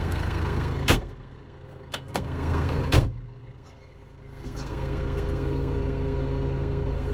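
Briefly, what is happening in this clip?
JCB 3DX backhoe loader's four-cylinder diesel engine running steadily.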